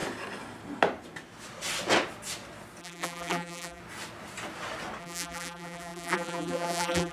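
Mahogany drawers being pulled out of an antique desk: several sharp wooden knocks, then wood scraping on wood as a drawer slides out near the end.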